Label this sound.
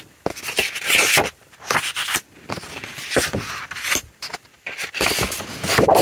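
paper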